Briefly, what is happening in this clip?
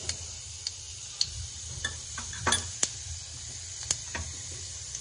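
Cumin seeds sizzling in hot oil for a tempering (phodni), with scattered sharp pops and crackles as the seeds splutter.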